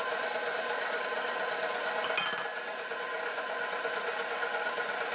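KitchenAid Professional 5 Plus stand mixer's motor running steadily with a mechanical whine as its spiral dough hook kneads flour-and-water dough in the steel bowl, just turned up to a higher speed. A single sharp knock comes about two seconds in.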